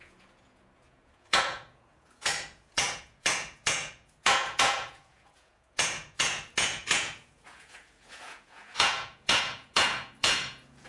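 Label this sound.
hammer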